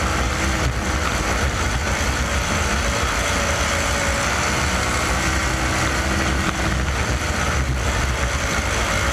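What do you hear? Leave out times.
360 sprint car's V8 engine heard onboard at racing speed on a dirt oval, running hard with its note rising and falling repeatedly as the throttle comes on and off through the turns.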